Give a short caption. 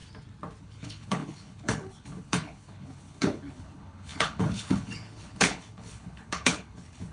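Black plastic lid of a compost bin being pressed and worked onto the bin by hand.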